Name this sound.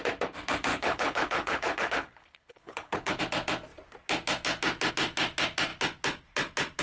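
wood rasping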